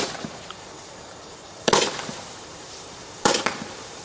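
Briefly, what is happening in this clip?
Lesli S.W.A.T firework battery firing shot after shot into the sky: seven sharp bangs.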